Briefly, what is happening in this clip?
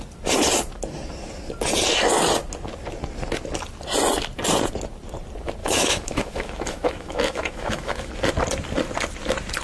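Close-miked eating.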